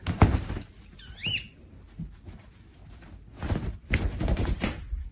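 Small parrot's single short chirp that rises and falls, about a second in, set among rustling and soft pats of movement on fabric: one rustle near the start and a quick run of them about three and a half seconds in.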